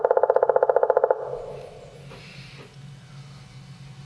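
Recording of an ivory-billed woodpecker played back: a rapid, even run of pitched pulses, about thirteen a second, lasting just over a second and cutting off with a short echo. A low steady hum follows.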